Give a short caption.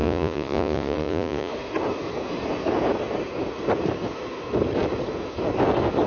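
Passenger train coaches running at speed: a steady rumble of wheels on rail with irregular sharp knocks and clatter, heard from an open coach doorway.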